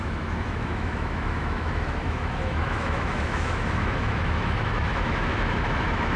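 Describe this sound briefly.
Škoda 27Tr articulated trolleybus running on overhead-wire power, approaching from a distance and passing close, growing steadily louder. Its tyre and road noise is joined by a low drive hum.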